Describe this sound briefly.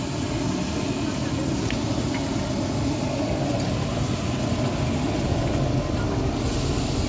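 Onion-and-tomato masala frying in oil in a large metal pot, with raw beef going in, stirred and scraped with a flat metal ladle: a steady sizzle with a few sharp clicks of the ladle on the pot.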